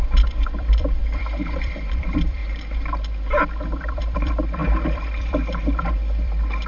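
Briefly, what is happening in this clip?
Water sloshing and lapping against a fishing kayak's hull under a steady low rumble.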